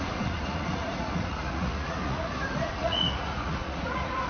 Rijeka, OS NT, Football for park